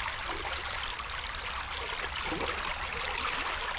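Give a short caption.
Small forest stream trickling and burbling. For the first two-thirds there is a strong low rumble under it with faint chirps; after a sudden change it becomes a brighter, even hiss of running water with small clicks.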